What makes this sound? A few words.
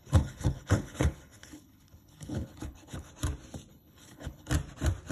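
card scraping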